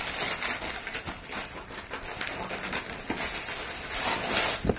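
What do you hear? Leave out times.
Rustling and scattered small knocks of a person moving about and handling things close to the microphone, in uneven swells.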